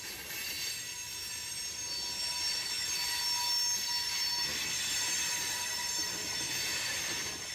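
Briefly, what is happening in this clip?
Freight-car wheels squealing as a mixed freight train rolls slowly through a tight curve: the flanges grind against the rail in several high, wavering tones over the rumble of the wheels on the track.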